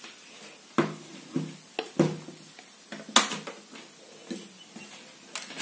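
A handful of short knocks and clicks from handling a table fan motor and its loose wires on a wooden bench, the loudest about three and a half seconds in. The motor is switched off, so there is no hum.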